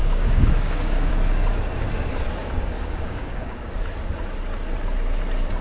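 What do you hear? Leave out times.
Volvo FH truck's diesel engine running at low revs during slow manoeuvring, heard inside the cab, with a few brief hisses of the air brakes.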